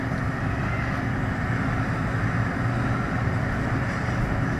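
Steady low hum and hiss of background noise, with no distinct events.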